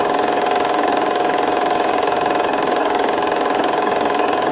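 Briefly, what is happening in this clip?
Home-movie film projector running: a steady mechanical whir with a few held tones, unchanging throughout.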